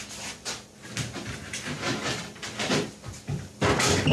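A large plywood wall panel being shifted and bumped against a plywood trailer deck: scattered light knocks and scuffs, then two loud wooden thumps near the end.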